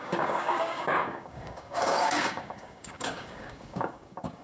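A few separate metal clinks and knocks from handling a roaster oven's removable enamel pan and wire roasting rack, the loudest about two seconds in.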